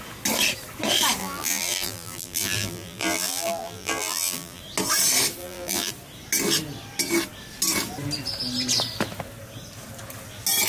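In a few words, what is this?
spatula stirring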